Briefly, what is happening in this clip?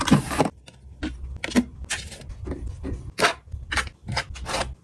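Makeup bottles, brushes and compacts being picked up and set down in clear acrylic organizers: a rapid, irregular run of clicks and taps of plastic and glass, with rubbing and scraping.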